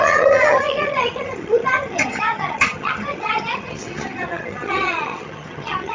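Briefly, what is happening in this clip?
Several young children talking and calling out over one another as they play, their high voices overlapping.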